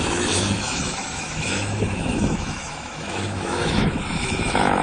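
Diesel engine of a backhoe loader running steadily, its level dipping about three seconds in and coming back up.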